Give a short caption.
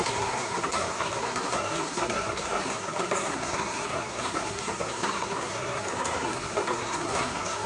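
A steady mechanical hum with a few faint clicks.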